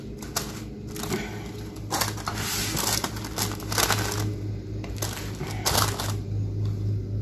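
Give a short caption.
Parchment paper crinkling and rustling in irregular pushes and scrapes as a silicone spatula presses sticky granola-bar mixture firmly into a lined baking pan.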